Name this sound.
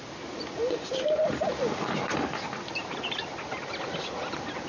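dove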